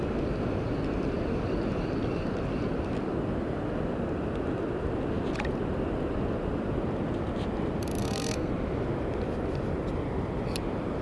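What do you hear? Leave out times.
Steady low wind rumble on the microphone, with a handful of short sharp clicks scattered through it.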